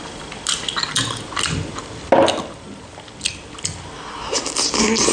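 Close-miked chewing of a sausage: wet mouth noises and lip smacks broken by a few sharp clicks. The loudest click comes about two and a half seconds in, and another burst of clicks comes near the end.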